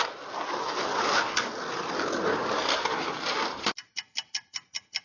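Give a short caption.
Skateboard wheels rolling and carving around the concrete walls of an empty swimming pool, the rolling noise swelling and fading with each pass.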